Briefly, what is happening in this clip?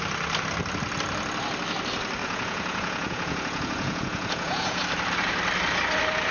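Tractor diesel engine running while its hydraulic front-end loader lifts fodder into a TMR feed mixer wagon.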